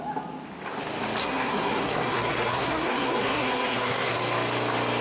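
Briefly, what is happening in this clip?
Small engine running steadily, with light clicks and rattles over it.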